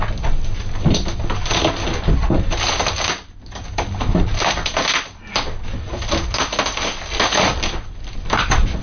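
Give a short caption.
Sheet of old plywood flooring being pried and peeled up off glued-down rigid foam insulation, crackling and tearing irregularly as the beads of glue let go.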